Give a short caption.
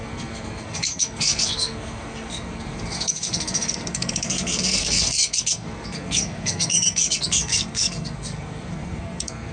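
Lovebirds chirping in rapid, high-pitched bursts that come and go, with a few sharp clicks among them, over a faint steady low hum.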